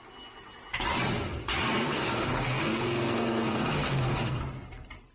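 A powerboat's inboard engine fires up about a second in and runs loud, revving up briefly, then dies away near the end.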